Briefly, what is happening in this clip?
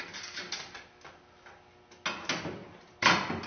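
Steel tape measure being pulled out and shifted against the steel rack uprights and rod, with a wrench in the same hand: a string of irregular metallic clicks and short scrapes.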